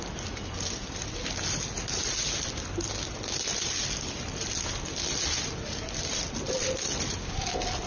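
Irregular rustling and sharp taps from a nylon cast net being handled on gravel, with small caught fish flapping in the mesh; a handful of louder taps come a second or two apart.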